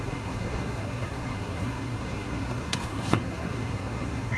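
Diesel railcar engine running steadily, heard from inside the cabin. Two sharp clicks come a little past halfway, the second louder. Near the end a high two-note chime begins, the upper note first.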